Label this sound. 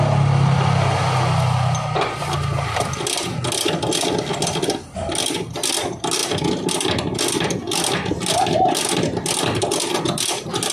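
ratchet wrench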